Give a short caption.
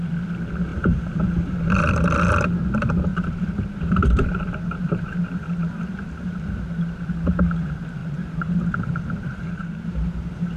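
A small sailboat under way: water washing along the hull.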